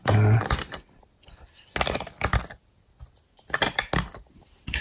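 Plastic LEGO Duplo bricks clicking and clattering as they are picked up and pressed onto a stack on a baseplate, in four short bursts of clicks.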